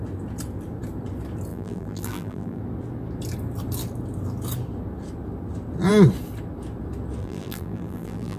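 A person chewing crispy potato wedges: faint, scattered crunches and mouth sounds, with a hummed "mmm" of enjoyment about five and a half seconds in.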